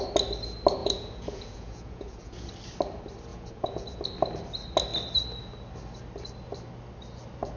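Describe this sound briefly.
Dry-erase marker writing on a whiteboard: many short, high-pitched squeaks and small taps in quick clusters, stroke by stroke, with short pauses between words.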